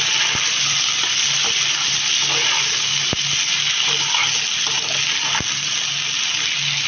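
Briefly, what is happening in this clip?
Potato and taro (kochu) pieces frying in hot oil in a kadai.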